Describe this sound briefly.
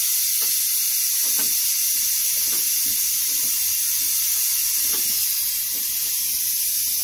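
Compressed air hissing steadily from an air compressor hose into a flat manure spreader tire while trying to seat its bead.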